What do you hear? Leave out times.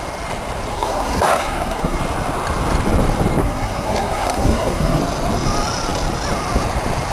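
Scale RC rock crawler's electric motor and gears whining, rising and falling in pitch as it crawls over rock.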